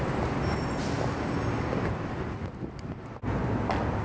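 Steady low ambient rumble, like distant traffic, with a brief break about three and a half seconds in. Right at the end comes a single sharp click of a stiletto heel on concrete.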